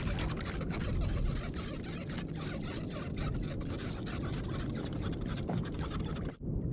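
Sea water lapping and splashing against the hull of a small wooden outrigger boat, with scattered small knocks. About five and a half seconds in, one short, loud sound falls in pitch, and the sound cuts out briefly just after it.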